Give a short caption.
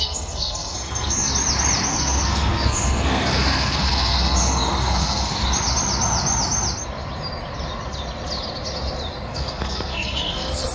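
Small birds singing and chirping.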